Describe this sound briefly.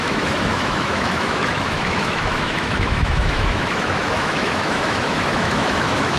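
Shallow river rapids rushing steadily over and between rocks.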